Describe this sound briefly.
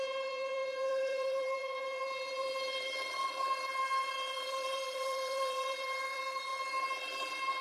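Outdoor tornado warning siren with a rotating horn, sounding a steady wail at one pitch.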